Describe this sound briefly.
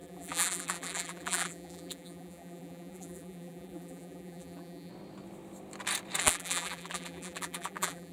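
Plastic LEGO bricks clicking and clattering as they are handled and pressed together, in scattered bursts with pauses between.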